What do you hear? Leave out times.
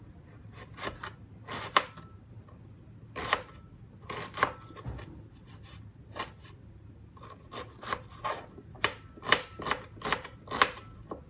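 Kitchen knife chopping an onion on a plastic cutting board: irregular knocks of the blade on the board.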